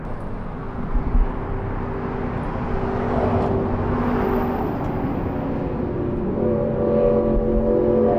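Street traffic: a passing vehicle's tyre and engine noise swells and fades about a third of the way in. Then a motor vehicle's engine hums steadily with a droning tone through the last few seconds.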